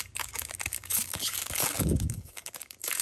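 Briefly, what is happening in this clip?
Foil Pokémon booster pack wrapper being handled and torn open, crinkling and crackling.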